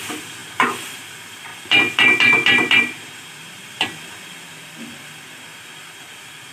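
Spoon stirring cooked-down gajar ka halwa in a metal pot: a few scrapes, then a quick run of about five knocks against the pot with a short metallic ring one and a half to two and a half seconds in, and one more knock about a second later, over a low steady hiss. The halwa is at the frying stage, its milk and water dried off and the ghee coming out.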